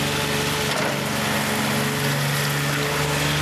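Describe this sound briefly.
Komatsu SK510 skid steer loader's diesel engine running steadily as the machine drives and turns.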